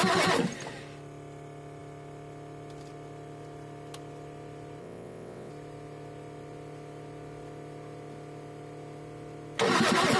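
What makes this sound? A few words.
engine starter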